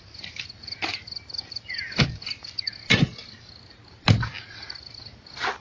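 A digging tool striking hard, dry soil in separate strokes, three loud ones about a second apart. Insects chirp steadily in the background.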